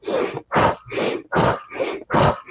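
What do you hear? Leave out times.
Rapid rhythmic breathing close to the microphone.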